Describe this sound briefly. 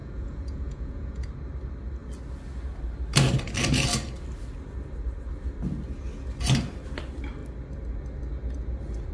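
Small hand tools being put down on a workbench.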